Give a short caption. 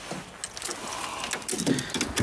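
Fishing rods and tackle being handled in a small boat: scattered clicks, knocks and clatter of rods and reels against the hull.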